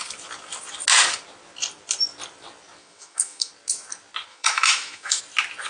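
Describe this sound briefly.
Irregular sharp clicks and light rattles of small laptop screws and hand tools being handled against a plastic laptop base. They come in scattered clusters with short quiet gaps between them.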